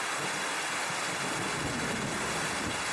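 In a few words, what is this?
thunderstorm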